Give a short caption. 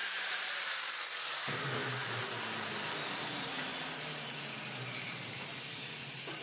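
Angle grinder grinding the edge of a metal wheel hub adapter clamped in a vise, a steady high whine over the grinding noise.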